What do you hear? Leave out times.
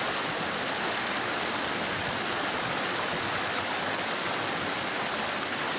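Mountain creek rushing over boulders in small cascades: a loud, steady rush of white water.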